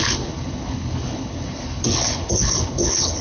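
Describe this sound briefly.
Handfuls of chopped spinach being dropped into a steel pot of boiling water.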